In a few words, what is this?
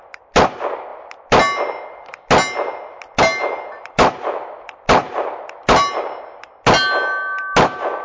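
pistol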